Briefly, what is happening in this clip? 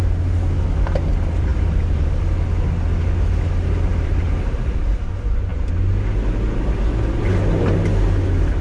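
Off-road 4x4's engine running at low speed, a steady low rumble, picked up by a camera mounted on the hood.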